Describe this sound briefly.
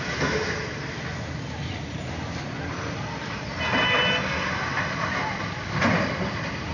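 A hydraulic excavator's diesel engine runs steadily as it demolishes a shop building.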